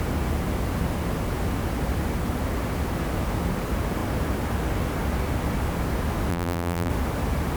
Ascolto il tuo cuore, città. I listen to your heart, city. Several chapters **SCROLL DOWN FOR ALL RECORDINGS** - Terrace at sunrise in the time of COVID19 Soundscape
Chapter XI of Ascolto il tuo cuore, città. I listen to your heart, city
Tuesday, March 17th 2020. Fixed position on an internal terrace at San Salvario district Turin, one week after emergency disposition due to the epidemic of COVID19.
Start at 6:17 a.m. end at 7:17 a.m. duration of recording 60'00''.
Sunset was at 6:39 a.m.
17 March 2020, 06:17